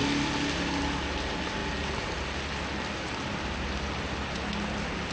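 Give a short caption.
Steady rain falling on a wet street.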